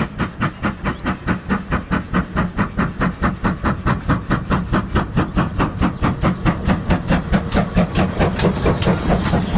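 GWR Modified Hall 4-6-0 steam locomotive No. 6990 working steam as it approaches and passes: a fast, even beat of exhaust chuffs over the low rumble of the train.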